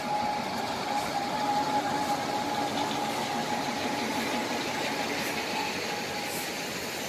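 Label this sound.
diesel locomotive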